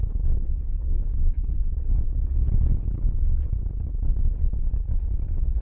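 Steady low rumble of a vehicle rig driving over a gravel dirt road, picked up by a camera mounted on the tow bar, with frequent small clicks and rattles.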